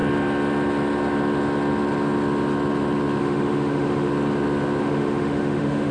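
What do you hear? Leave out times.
Motorboat under way: its engine runs steadily at cruising speed over the rush of water along the hull and wake, with a couple of brief dips in level.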